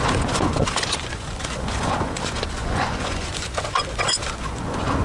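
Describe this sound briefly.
Socket ratchet clicking as the brake caliper and hub bolts are undone on a VW Crafter's front wheel, with metal clinks of parts being handled.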